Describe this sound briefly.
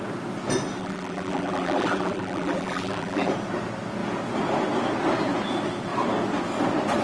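Chef's knife scoring abalone on a plastic cutting board: irregular sharp knocks as the blade meets the board, over a steady background clatter.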